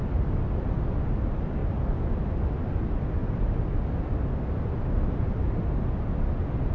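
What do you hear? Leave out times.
Industrial fans blowing: a steady, even rush of air, heavy in the lows with little high hiss.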